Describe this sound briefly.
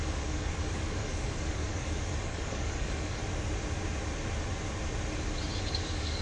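Steady low rumble and hiss on a Boeing 737-800 flight deck on the ground, from the running engines and air conditioning.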